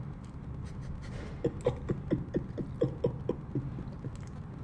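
A man with a mouthful of banana making a quick run of about ten short mouth sounds, roughly five a second, that fade away; before them only faint background.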